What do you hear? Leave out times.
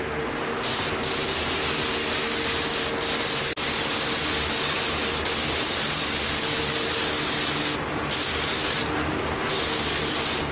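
Gravity-feed paint spray gun on a compressed-air line hissing as it sprays black base coat onto a motorcycle fuel tank, in passes broken by brief pauses where the trigger is let off.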